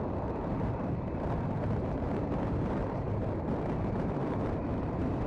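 Motorcycle riding at highway speed: wind rushing over the microphone mixed with the engine's steady running, a loud, even noise throughout.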